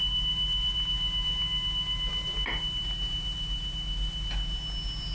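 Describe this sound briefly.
Free-improvised percussion: a struck metal percussion instrument rings one high tone that slowly dies away.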